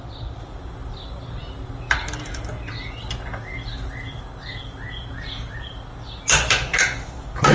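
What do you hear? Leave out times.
Click-type torque wrench working the breather bolts, with sharp metallic clicks as it breaks over at its 23 ft-lb setting.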